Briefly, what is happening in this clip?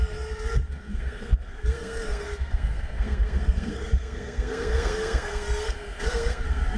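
65cc two-stroke dirt bike engine revving up and down over and over as it rides a rough trail, with heavy low rumble from wind and bumps on the helmet-mounted microphone and rattling knocks from the bike.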